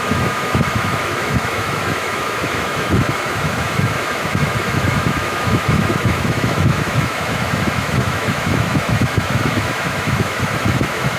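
Steady whir of a running fan with a faint high hum, joined by frequent soft, irregular low knocks.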